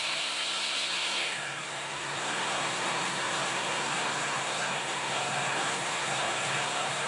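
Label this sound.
shop vac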